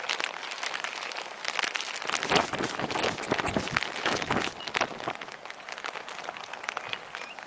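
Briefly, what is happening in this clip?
Drizzle pattering in a dense, fine crackle with steady wind noise.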